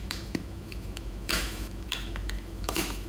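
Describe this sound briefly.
Slime being handled by hand: irregular sticky clicks and squelches as it is pulled out of plastic ice-cream-cone toy containers and pressed together.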